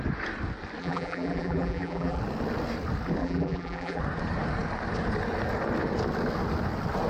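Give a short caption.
Cannondale Moterra electric mountain bike rolling fast over a dirt and gravel trail: wind rushing over the handlebar camera's microphone, with the rumble of the tyres and the frame rattling.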